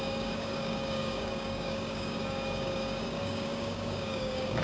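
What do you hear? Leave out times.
Diesel engines of a JCB 3DX backhoe loader and tractors running steadily, with a slightly wavering whine over the engine note.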